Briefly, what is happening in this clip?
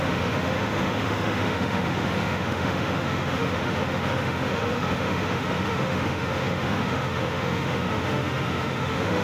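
Sonalika DI-50 RX tractor's diesel engine running steadily at an even speed, heard from the driver's seat.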